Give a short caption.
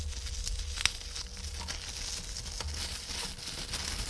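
Plastic postal mailer and bubble wrap being torn and cut open, a continuous crinkling and tearing of plastic with scattered small clicks.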